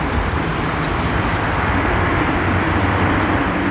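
Steady hum of a vehicle engine with road noise, even and unchanging throughout.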